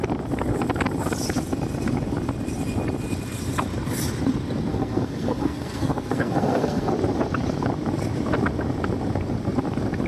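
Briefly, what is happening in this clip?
Wind buffeting the microphone over a vehicle engine running steadily, as heard while riding along a road.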